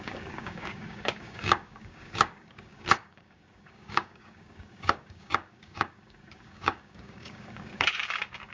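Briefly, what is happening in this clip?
Kitchen food-prep handling sounds: a plastic food container opened and frozen vegetables handled, giving a quick run of sharp clicks and knocks with rustling between them.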